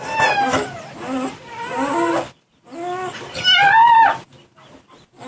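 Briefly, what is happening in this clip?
Newborn Saint Bernard puppies squealing and crying in high, wavering calls.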